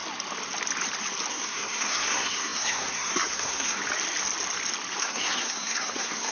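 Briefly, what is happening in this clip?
Water splashing in a shallow irrigation channel as hands slap the water and a bucket of water is poured, over a steady rush of water gushing into the channel from a tubewell outlet.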